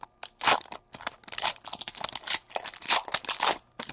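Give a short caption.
Foil wrapper of a baseball card pack torn open and crinkled by hand.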